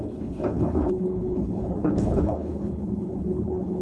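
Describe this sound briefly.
Emosson minifunicular car running on its steep track, heard from inside the car: a steady mechanical hum with a held drone.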